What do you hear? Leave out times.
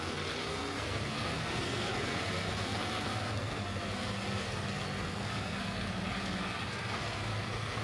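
Engines of several demolition derby cars running together, a steady low drone with no distinct crash.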